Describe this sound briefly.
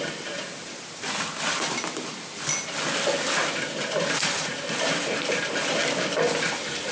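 A degu rustling and shuffling sheets of kitchen paper towel and hay bedding as it nests, with faint, irregular crinkles and small scratches.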